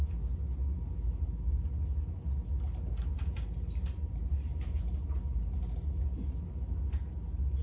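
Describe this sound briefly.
Steady low rumble of room background noise, with scattered faint clicks and taps throughout.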